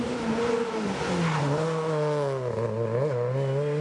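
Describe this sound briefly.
Rally car engines revving hard, the pitch climbing and dropping again and again as they shift gears through tight tarmac bends. Several passes are cut together.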